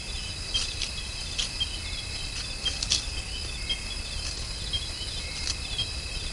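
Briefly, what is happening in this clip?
Night insect chorus: a steady, faint high trilling on two continuous pitches, with a quicker pulsing chirp between them. It cuts in after a moment of dead silence, and a few faint clicks sound over it.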